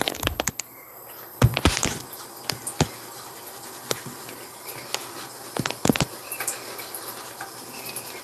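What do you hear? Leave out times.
Sharp knocks and thumps from a phone being handled and repositioned on a bathroom counter.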